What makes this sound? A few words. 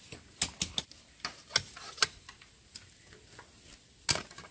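tapping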